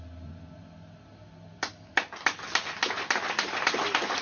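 The band's last held low note fades out, then after a short hush scattered hand claps start about two seconds in and quickly build into full audience applause.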